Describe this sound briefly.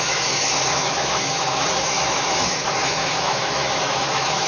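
Electric sheep-shearing handpiece running steadily while it clips the fleece off a sheep: a continuous motor hum with a hiss over it.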